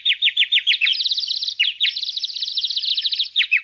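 A bird chirping in a rapid series of short, high notes that each slide downward, about seven a second, turning into a faster, higher trill about a second in.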